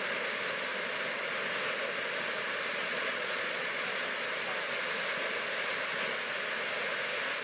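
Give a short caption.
A row of firework fountains burning together with a loud, steady rushing hiss.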